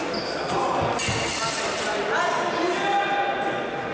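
Several people talking at once in a large, echoing sports hall, with a thump about a second in.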